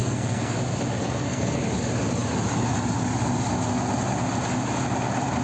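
An engine running steadily at constant speed, a low even hum with no change in pitch or loudness.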